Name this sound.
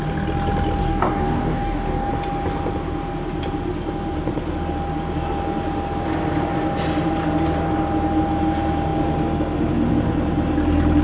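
car engine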